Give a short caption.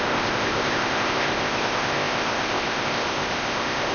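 Steady hiss of background noise.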